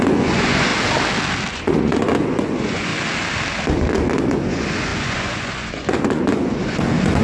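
Fireworks display: aerial shells bursting about every two seconds, each burst followed by a rapid string of sharp pops and crackles that fade out.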